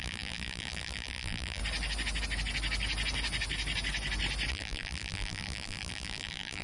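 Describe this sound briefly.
Pug panting fast and steadily, short quick breaths one after another.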